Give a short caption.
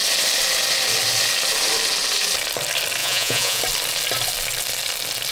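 Curry leaves, mustard seeds and dried red chillies sizzling in hot ghee in a steel kadai for a tempering.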